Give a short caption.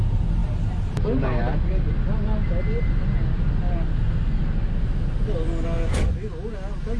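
Steady low engine and road rumble from riding in a vehicle through city traffic.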